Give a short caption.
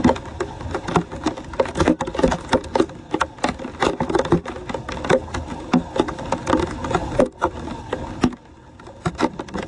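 Rain falling on flowing floodwater, with irregular sharp taps and splashes as wet leaves and debris are pulled off a metal street-drain grate by hand.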